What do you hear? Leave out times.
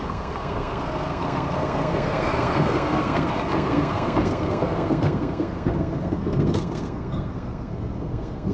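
A heavy vehicle passing unseen.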